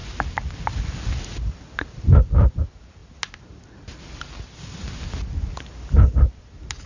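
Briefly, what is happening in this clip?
Close-miked makeup brush swirling and scratching over pressed eyeshadow pans in a palette, a soft bristly swish with small scratchy ticks. Three deep thumps stand out among it.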